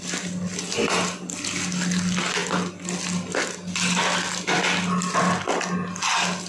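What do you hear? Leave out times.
Steel spoon mixing salt into thick mashed okra chutney in a bowl: irregular scrapes and clinks against the bowl.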